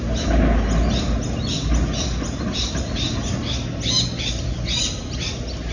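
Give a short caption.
Birds chirping and calling in the trees, a steady stream of short, high chirps, over a low steady rumble.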